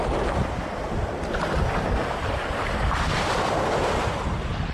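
Small waves washing in at the shoreline, with wind buffeting the microphone; the wash swells up about three seconds in and falls away.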